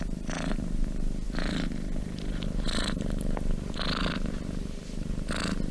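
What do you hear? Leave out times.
Domestic cat purring steadily and close up.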